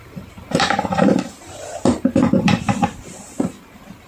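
Steel cutting pliers clicking and scraping against the plastic parts of a spin-mop bucket's central drum as a jammed part is wrenched loose, in irregular clusters of sharp clicks.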